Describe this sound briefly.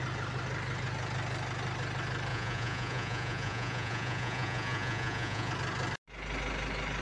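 Isuzu Elf NHR light truck's diesel engine idling steadily, heard from inside the cab and passenger compartment.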